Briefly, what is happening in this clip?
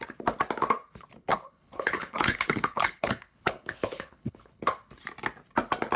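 Blue WSSA sport-stacking cups being stacked up and down in the 3-6-3 sequence: quick runs of hard plastic cups clattering against each other and tapping onto the mat, in several bursts.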